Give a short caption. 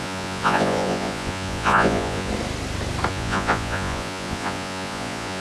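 Small plastic toy parts clicking and tapping against each other and the tabletop as they are handled, in several short scattered clusters of light clicks.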